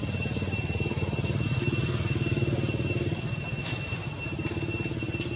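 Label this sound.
engine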